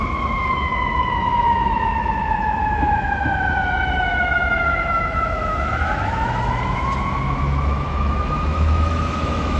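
Fire department emergency vehicle siren on a slow wail: its pitch falls for about six seconds, then rises again, over a low traffic rumble.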